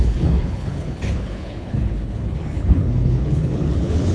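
Em-series (81-501) metro car pulling away from a station, heard from inside the car: a low rumble of the motors and running gear that builds up from about halfway through. There is a thump just after the start and a short click about a second in.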